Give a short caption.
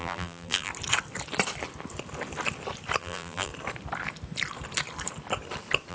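Close-miked eating sounds: a person slurping and chewing chewy jjolmyeon noodles with raw vegetables, a steady run of wet chewing clicks.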